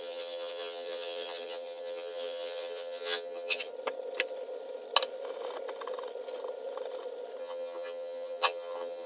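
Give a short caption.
Plantain slices sizzling steadily in a pan of oil, with scattered clinks and scrapes of a spoon and utensils against a glass mixing bowl.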